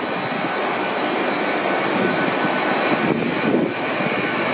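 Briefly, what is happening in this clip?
Hitachi Class 800 bi-mode train running slowly past on its underfloor diesel engines: a steady engine drone with a whine on top over the rumble of the wheels.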